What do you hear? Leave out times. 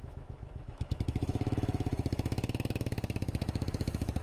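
Motorcycle engine labouring under load up a steep, muddy dirt climb.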